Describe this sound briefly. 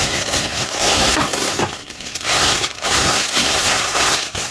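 Thin plastic packaging wrap crinkling and rustling as it is pulled off and handled.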